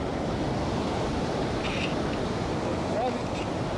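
Steady rush of shallow ocean surf washing around, mixed with wind buffeting the microphone.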